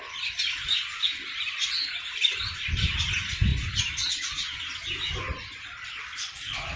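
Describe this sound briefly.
Small caged songbirds, canaries and finches, chirping and twittering continuously.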